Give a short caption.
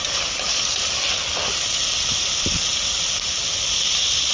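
Sliced onions and green chillies sizzling steadily in hot coconut oil in a metal pot, with a few light clicks of a metal spoon against the pot.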